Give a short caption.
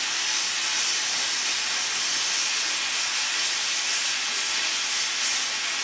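CNC plasma cutting torch cutting through a large-diameter steel pipe, giving a loud, steady hiss from the plasma arc.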